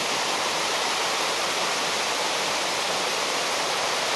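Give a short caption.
Creek cascading over a waterfall and rapids.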